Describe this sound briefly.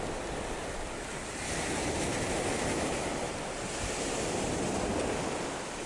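Waves breaking and washing up on the beach, swelling and easing a few times, with wind buffeting the microphone.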